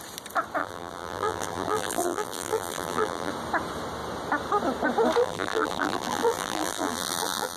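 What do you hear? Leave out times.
Several hens clucking softly and repeatedly while dust-bathing, with scattered scratching and scuffing of dry dirt.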